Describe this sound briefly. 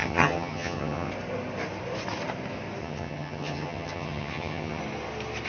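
Wooden hive box being handled.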